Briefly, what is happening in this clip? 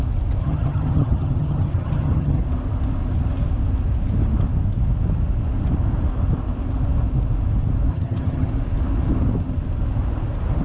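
Wind buffeting the microphone of a handlebar-mounted GoPro while a vintage road bicycle is ridden, a loud, steady low rumble with the bike's own riding noise beneath it.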